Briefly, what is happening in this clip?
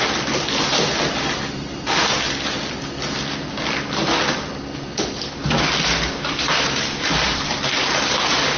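Groceries handled and set down on a wooden counter: packaging rustling as boxes, bags and bottles are moved, with irregular knocks and thuds.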